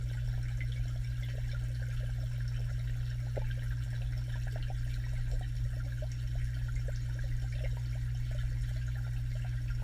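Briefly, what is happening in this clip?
Underwater ambience picked up by a camera submerged in a cichlid pond: a steady low hum under faint watery hiss and small crackles.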